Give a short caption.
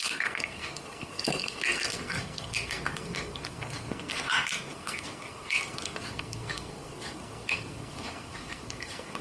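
Hand-mixing kitchen sounds: a spoon scraping and stirring flour and milk in a ceramic bowl.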